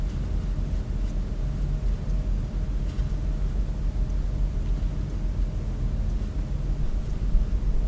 Auroville, Matrimandir, Inner chamber
world listening day, Auroville, India, Matrimandir, silence, meditation, inner chamber